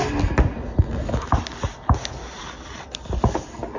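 Light, scattered clicks and knocks of a football helmet and its facemask being handled while a visor is readied to fit.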